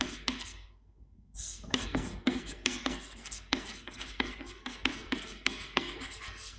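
Chalk writing on a chalkboard: a few short scratching strokes, a brief pause about a second in, then a long run of quick scratchy strokes and taps as a line of text is written.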